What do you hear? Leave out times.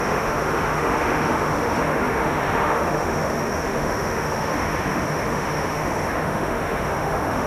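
Distant JR Freight DF200 diesel-electric locomotive hauling a long freight train up the Fujishiro line grade: a steady engine rumble carrying across the valley.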